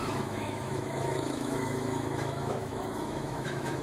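A small engine running steadily, its pitch dipping and then rising again about halfway through.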